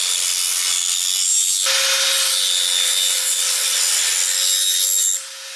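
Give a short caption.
Benchtop table saw running with a steady whine while ripping pine pallet boards, cut after cut. There are several brief dips between passes as each piece clears the blade.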